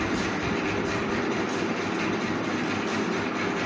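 Steady background noise with a faint low hum, even in level throughout, with no distinct events.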